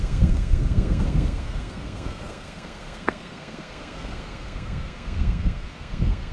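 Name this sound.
wind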